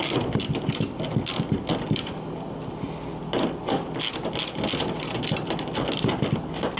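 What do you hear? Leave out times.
Socket ratchet clicking in quick runs of strokes while a refrigerator door hinge bolt is loosened, with a few short pauses between runs.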